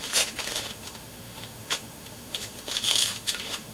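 A foil trading-card pack crinkling and tearing as it is pulled open by hand, in short faint crackly bursts, the longest about three seconds in.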